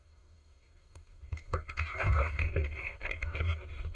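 Whiskey glugging and gurgling out of a glass Seagram's 7 Crown bottle as a man drinks straight from the neck, picked up from right on the bottle. It starts about one and a half seconds in and goes on in uneven gulps, with a few knocks against the glass.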